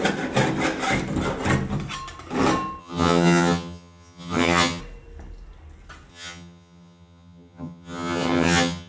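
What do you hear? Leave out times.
A hand scraper rasping against a wall surface in about six short strokes with pauses between, typical of scraping off flaking paint before repainting.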